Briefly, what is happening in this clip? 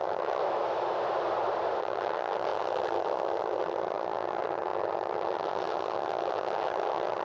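Sea surf washing onto a beach.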